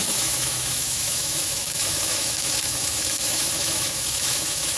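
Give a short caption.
Sous-vide ribeye steaks searing on a grate over open charcoal flames, sizzling steadily. A few short sharp knocks cut through.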